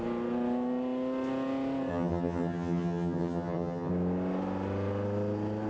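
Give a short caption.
Alfa Romeo Alfasud racing car's flat-four engine at full throttle, heard from on board.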